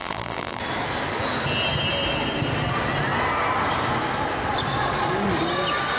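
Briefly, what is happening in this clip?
Indoor volleyball play: balls being hit and bouncing on a court floor, and many short, high sneaker squeaks, over a steady hubbub of players' and spectators' voices.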